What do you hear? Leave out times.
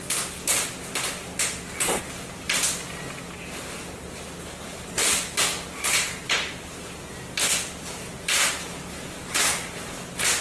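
A run of sharp, irregular clicks over a low steady hum.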